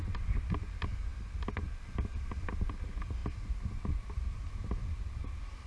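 Abseil descent down a tall tower wall: a low wind rumble on the body-worn camera's microphone, with irregular sharp clicks and taps from the abseiler's boots and rope gear, about two or three a second, one louder near the end.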